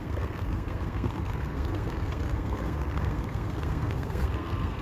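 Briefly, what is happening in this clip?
Wind buffeting the microphone in two long gusts, over a steady wash of rain and street traffic.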